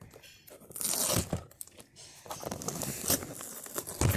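Cry Babies doll packaging being torn open and crinkled by hand: a loud ripping burst about a second in, then scattered crinkling and a couple of sharp knocks near the end.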